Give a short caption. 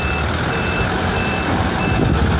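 Diesel engine of a Cat pneumatic-tyre roller compactor running.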